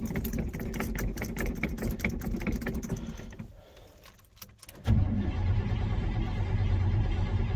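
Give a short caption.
1978 Chevrolet C10's 350 V8 being cranked over and over by its starter without starting, fuel not yet drawn up to the carburettor after months of sitting.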